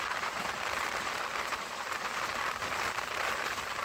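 Running noise of an Indian Railways passenger train at speed, heard from an open coach door: a steady rushing rattle of wheels on rails and passing air, with faint scattered clicks.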